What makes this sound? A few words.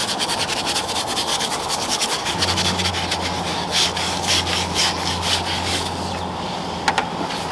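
scrubbing brush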